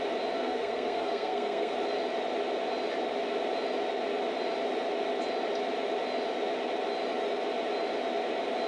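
Lionel O-scale SD70ACe model locomotives' onboard sound system playing a steady diesel-engine idle through their small speakers, with no change in pitch or level.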